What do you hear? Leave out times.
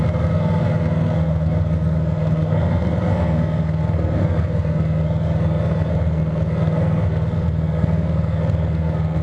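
A Cessna 182R's six-cylinder piston engine and propeller drone steadily in the climb after takeoff, heard inside the cockpit. There is a constant low hum with no change in pitch.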